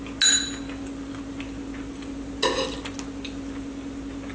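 A metal spoon clinks against a ceramic bowl twice, about two seconds apart: first a sharp, briefly ringing clink, then a softer one, over a steady low hum.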